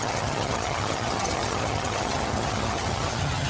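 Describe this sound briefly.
Steady rain falling on water, with rumbles of thunder.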